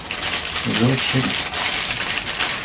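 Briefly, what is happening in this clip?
Clear plastic packaging bag crinkling and crackling as a new computer mouse is worked out of it, with scattered sharp crackles.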